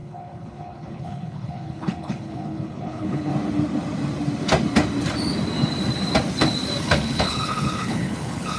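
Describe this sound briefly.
Japanese level-crossing warning bell ringing in an even repeating beat while a JR Central 213 series electric train approaches and runs through the crossing.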